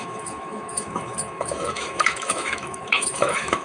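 A metal ladle stirring a watery curry in an aluminium pressure cooker: quiet at first, then about halfway in a string of clinks and scrapes as the ladle knocks against the pot's sides and bottom, with two sharper clinks the loudest.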